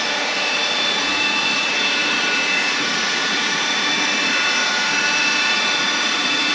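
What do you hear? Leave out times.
Small handheld cordless vacuum cleaner running steadily, a motor whine whose tones shift slightly in pitch now and then as the nozzle is moved over the resin surface.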